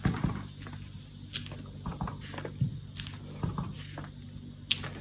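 A handful of faint, short taps from a clear acrylic stamp block being inked on an ink pad and pressed onto cardstock.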